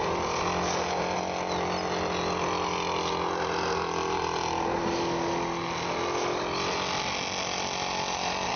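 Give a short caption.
Radio-controlled model glider-tug plane's engine running in flight.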